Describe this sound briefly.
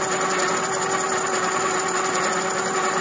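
Metal lathe running with a steel workpiece spinning in the chuck.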